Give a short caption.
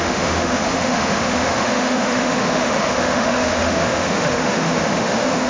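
Helicopter flying in low overhead and descending to land, its rotor and turbine engine making a loud, steady whir.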